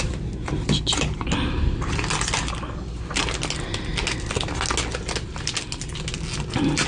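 Crinkly wrapping of a Pikmi Pops toy packet being handled and pulled open: irregular crackles and clicks throughout.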